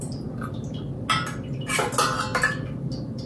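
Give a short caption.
Small stainless steel cup clinking against a stainless steel pot and strainer.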